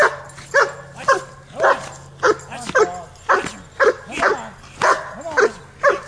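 German Shepherd-type dog barking steadily, about two barks a second, at a helper agitating it during bite-work protection training.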